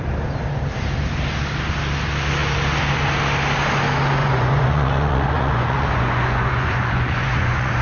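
Jet engine noise from a Boeing 737-700's two CFM56-7B turbofans as the airliner climbs away after takeoff: a steady, continuous rush with a low hum underneath.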